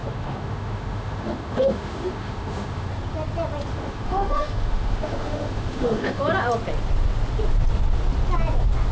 neoscenes: in-and-out burger stop
24 February 2011, 16:32